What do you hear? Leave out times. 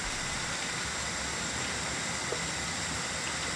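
Sweet-corn fritters sizzling steadily in hot oil in a frying pan.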